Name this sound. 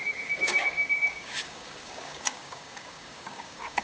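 car air vent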